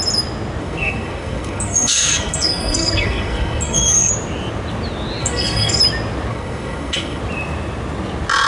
Soundscapes > Nature
Recorded on iPhone16